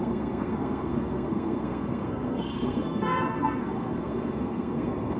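Steady street traffic noise with a vehicle horn honking briefly about three seconds in, just after a fainter high beep.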